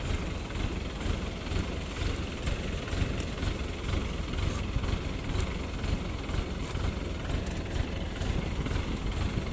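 Rice combine harvester's engine running steadily.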